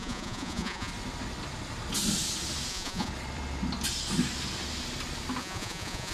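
Hydraulic colour tile press machine running: a steady machine drone with a low hum that comes and goes, and a few light knocks. Two loud hissing bursts come about one and a half seconds in and again about three and a half seconds in.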